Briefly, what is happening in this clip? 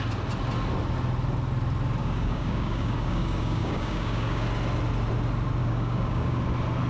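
Tricycle's small Honda motorcycle engine running steadily under way, with road and wind noise, heard from inside the sidecar.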